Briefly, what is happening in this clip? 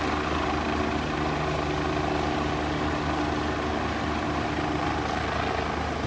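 Fire department helicopter hovering low overhead: a loud, steady drone of rotor and engine.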